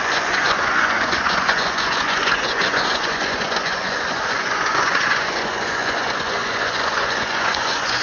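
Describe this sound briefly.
Model trains running on track, heard from a camera wagon hauled by a model Class 31 diesel: a steady whirring running noise from the motor and wheels, with faint clicking from the wheels over the rail.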